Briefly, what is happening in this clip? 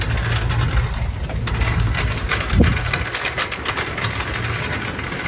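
Loaded wire shopping cart rolling over asphalt: the wheels rumble continuously and the metal basket rattles and clicks.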